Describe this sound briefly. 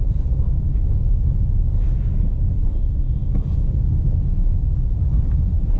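Steady low rumble inside a Hyundai Creta's cabin while it drives along a street: engine and tyre noise.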